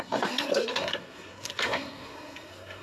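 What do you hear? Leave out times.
Irregular clunks, knocks and rattles of hands working cable and small hardware on a metal slide-out fridge rack.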